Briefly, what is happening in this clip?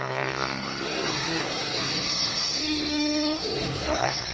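Electric Mikado Logo XXtreme radio-controlled helicopter flying aerobatics: the rotor blades buzz and the motor whines, with the pitch sweeping up and down again and again as it swoops, climbs and passes overhead.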